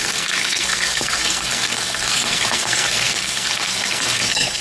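Whole fish frying in hot oil in a pan: a steady, dense sizzle full of small crackling pops. A short, sharper sound stands out near the end.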